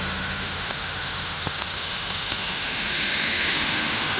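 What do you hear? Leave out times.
Steady rain with a string of about six vehicles passing one after another on a wet road.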